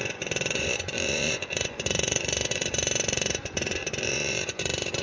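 Vintage Vespa scooter's two-stroke single-cylinder engine running on the throttle through a wheelie, its pitch wavering up and down with a few brief dips as the throttle is worked to hold the front wheel up.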